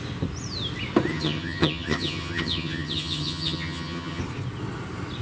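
A songbird singing a run of quick chirps, each sliding down in pitch, with a few light clicks of the plastic backup camera and its plug being handled.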